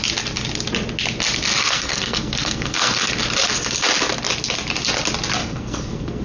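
Metallic foil trading-card pack wrapper crinkling as it is torn open and handled, dying down near the end.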